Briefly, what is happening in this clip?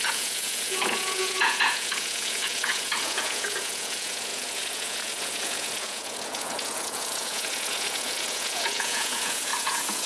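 Salmon fillet frying in foaming butter in a pan, a steady sizzle, while the butter is spooned over the fish. Occasional sharp clicks come from the metal basting spoon against the pan.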